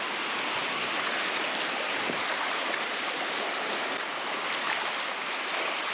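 Surf washing onto a beach: a steady, unbroken rush of water.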